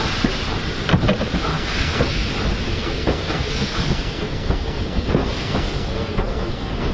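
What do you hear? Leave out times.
Steam locomotive hauling a train of coaches, its exhaust hissing in repeated swells while the coaches' wheels click over the rail joints.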